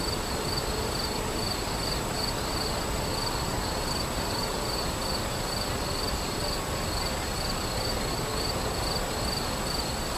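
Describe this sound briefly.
Shallow river flowing over riffles, a steady rushing hiss, with a cricket chirping in a fast, even rhythm over it.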